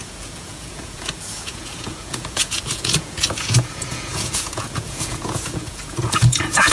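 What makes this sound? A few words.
paper handling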